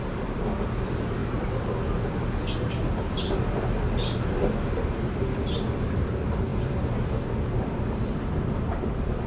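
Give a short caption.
Steady background hum and noise of a shopping mall's interior.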